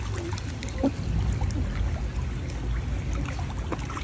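Swimming pool water moving gently, with faint scattered drips and small splashes over a steady low rumble.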